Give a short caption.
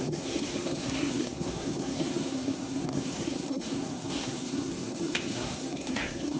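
Food sizzling in a steel wok over a gas wok burner, with the steady rush of the burner, while a ladle stirs and scrapes, clinking against the wok now and then.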